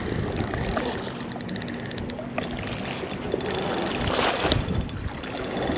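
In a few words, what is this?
fishing reel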